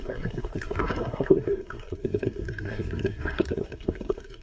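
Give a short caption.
Seawater heard through a GoPro held underwater: muffled gurgling and swishing as the camera moves.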